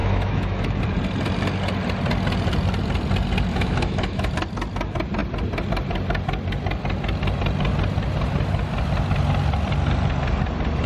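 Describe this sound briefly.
Engines of a line of vintage farm tractors, John Deere and Farmall, running steadily as they drive past one after another at slow parade pace.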